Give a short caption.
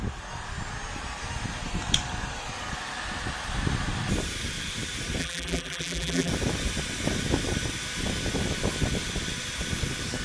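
iBELL HG20-82 2000 W heat gun running, blowing hot air through a flat nozzle onto a UPVC pipe tee: a steady rush of air with an uneven low rumble and a faint steady whine.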